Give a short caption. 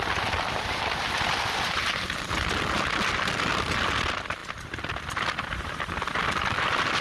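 Side-by-side UTV driving fast on a gravel track, heard from the open cab: the engine running at high revs under a steady rush of wind and tyre noise on the gravel.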